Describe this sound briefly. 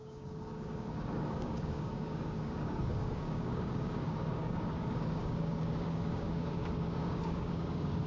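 An engine running steadily with a low hum.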